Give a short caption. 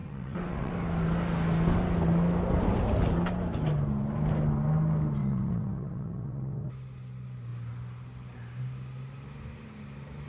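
Four-wheel-drive ute engines working hard up a steep rocky track, the engine note rising and falling as the drivers feed the throttle over rock steps. There are stretches of loud rough noise over the engine.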